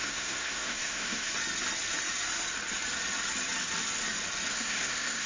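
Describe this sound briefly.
Märklin H0 model locomotives running on three-rail metal track: the motor whirs and the wheels rattle along the rails in a steady hiss.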